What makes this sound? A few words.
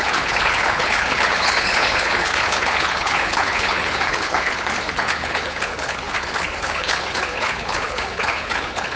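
applause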